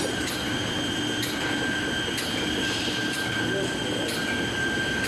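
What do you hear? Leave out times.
Glue-laminating toilet paper and paper towel rewinder machine running.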